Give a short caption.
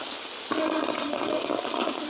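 Quick, irregular patter of splashes and drips on shallow pond water.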